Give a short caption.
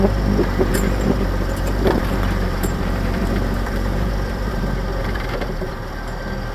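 Willys flat-fender jeep engine running as the jeep drives a rough snowy trail.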